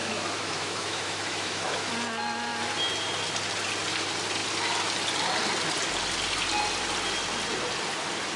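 Steady rushing and splashing of running water from the aquarium tanks' filters and water inflows.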